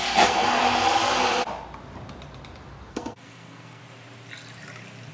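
Hand-held immersion blender (stick mixer) running in a plastic cup of water with ginger, cinnamon and honey, a steady motor whine over the churning liquid. It cuts off about one and a half seconds in, leaving only quiet room sound.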